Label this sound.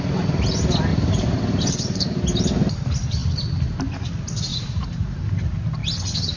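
animal chirps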